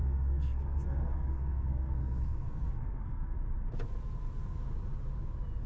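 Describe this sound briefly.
Steady engine and tyre rumble of a car being driven along a paved road, heard from inside the cabin.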